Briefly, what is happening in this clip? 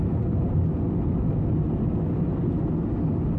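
Steady road and engine noise of a car driving at highway speed, heard from inside the cabin as a continuous low rumble.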